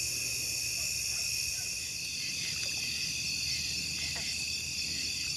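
Steady chorus of night insects such as crickets, a continuous trilling held at several high pitches at once.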